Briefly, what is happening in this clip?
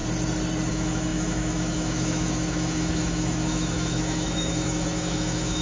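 PT-130 band sawmill running steadily, its band blade cutting lengthwise through a large log.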